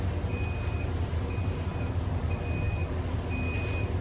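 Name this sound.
equipment alarm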